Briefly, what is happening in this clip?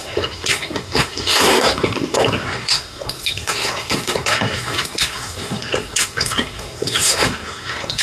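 Two people eating spaghetti with chopsticks: wet noodle slurps and chewing, in irregular bursts.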